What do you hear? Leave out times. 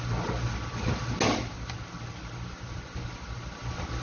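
Chopped onion and garlic sizzling in oil in a nonstick frying pan as they caramelize.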